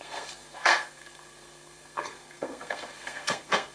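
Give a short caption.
Irregular clicks and knocks from handling a Bosch Logixx front-loading washing machine while it is being set up before the cycle starts, about eight in all.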